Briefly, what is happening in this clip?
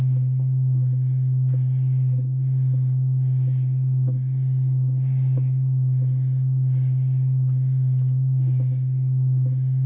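A loud, steady low-pitched hum runs throughout.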